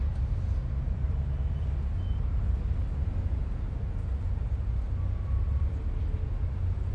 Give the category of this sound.
Sound effects > Vehicles